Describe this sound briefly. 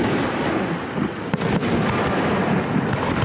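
Aerial fireworks display: shells launching and bursting in quick succession as loud, overlapping bangs.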